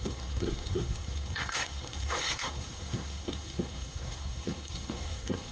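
Dry grass blades crackling and rustling as a monkey plucks and handles them, a short crackle every third of a second or so, with two louder crisp snaps about one and two seconds in.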